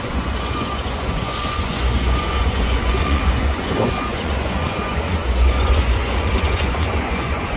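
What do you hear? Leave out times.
Bulldozer's diesel engine running under load with a deep, uneven rumble, while a reversing alarm beeps over it in short repeated tones.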